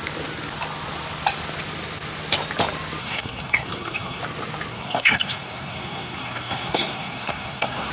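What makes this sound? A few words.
frying oil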